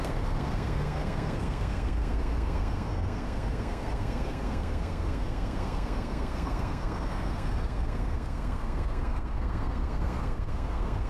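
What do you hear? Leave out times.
Steady rushing noise of a bicycle ride along a street: wind and rolling tyre noise, heaviest in the low end.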